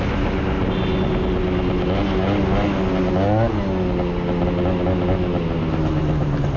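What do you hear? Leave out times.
Scooter engine running under way, its pitch repeatedly rising and falling as the throttle is opened and closed, with wind rushing over the microphone.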